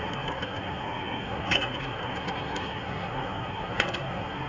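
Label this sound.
muffler parts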